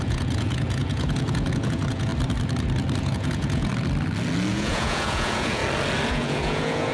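Drag race car engine running with a rapid, choppy beat, then from about four and a half seconds in a loud rush of noise as it revs up, its pitch rising.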